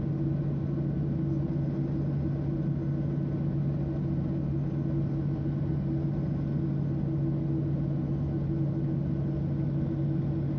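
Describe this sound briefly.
Boeing 737-600 cabin noise on the ground: its CFM56-7B jet engines at idle and the air-conditioning make a steady, loud hum with two low droning tones, unchanging throughout, as heard inside the cabin.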